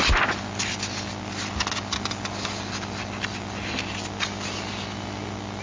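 Paper rustling and small handling clicks picked up by a table microphone, with one short, louder rustle just under half a second in, then a quick run of faint clicks around two seconds in and scattered soft rustles after.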